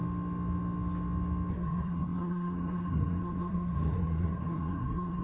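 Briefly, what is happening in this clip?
Steady electric machine hum with fixed tones and a low rumble, with a few light metallic knocks and clinks.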